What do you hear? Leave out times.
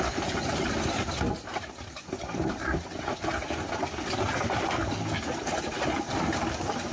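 Chickens.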